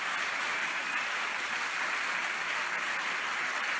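An audience applauding, steady and loud.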